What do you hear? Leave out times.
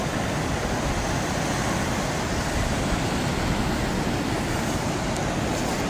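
Sea surf breaking and rushing through a rocky inlet, a steady rushing noise, with wind on the microphone.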